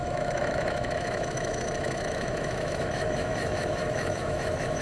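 Milling machine spindle turning a single-insert fly cutter as it faces a block of hot-rolled steel: a steady machine whir with a constant tone, coming in right at the start.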